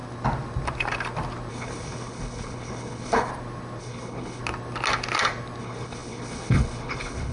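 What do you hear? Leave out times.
Scattered hard plastic clicks and knocks from a Lego brick model gun being handled, picked up and set down on a table.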